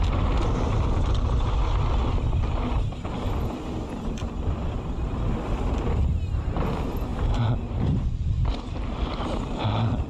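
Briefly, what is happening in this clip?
Mountain bike riding fast down a dirt singletrack: wind rumbling on the microphone over the rolling of the tyres on dirt, with short knocks and rattles from the bike over bumps.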